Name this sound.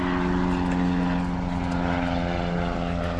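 propeller aircraft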